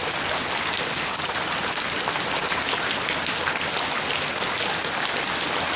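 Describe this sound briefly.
Heavy rain falling steadily.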